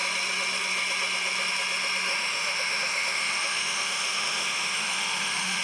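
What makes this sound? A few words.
coffee grinder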